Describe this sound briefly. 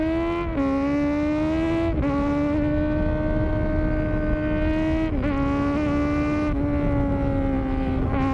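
Kawasaki Z1000's inline-four engine running at high revs under way.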